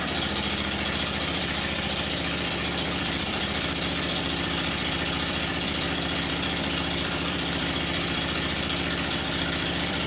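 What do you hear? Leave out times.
Briggs & Stratton Vanguard V-twin engine with no muffler, catching right away and running loud and steady on its open exhaust pipes.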